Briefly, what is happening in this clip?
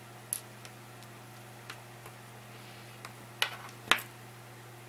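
Scattered small clicks and taps of a wristwatch and its strap being handled: the spring bar and strap worked off the watch lugs.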